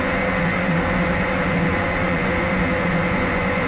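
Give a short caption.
Syma X5C toy quadcopter's four motors and propellers whining, heard very close through the drone's onboard camera.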